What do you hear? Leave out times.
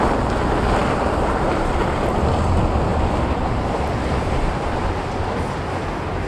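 A 2007 Ford F650 dump truck's Cummins ISB 5.9-litre diesel running as the truck drives off over gravel, with a rushing noise of tyres on the gravel. The sound fades steadily as the truck moves away.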